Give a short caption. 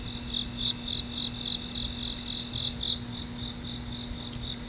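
Night chorus of insects, crickets among them: one continuous high trill with a rhythmic pulsing chirp below it that swells and fades.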